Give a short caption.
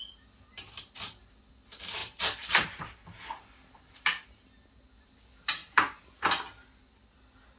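Kitchen knife chopping celery on a wooden cutting board: irregular runs of sharp knocks with short pauses between them.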